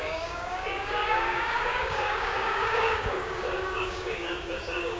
Jacksons Ln, Scarborough, UK - olivers mount road racing ... 2021 ...
bob smith spring cup ... 600cc group A and B qualifying ... dpa 4060s to MixPre3 ...